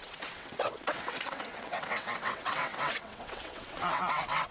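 Farm animals calling repeatedly around feeding time. The loudest call comes near the end, with a wavering pitch. Wind blows on the microphone throughout.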